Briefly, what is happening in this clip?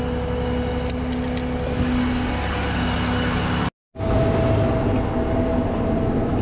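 Heavy diesel tow truck running on the road, a steady low engine drone.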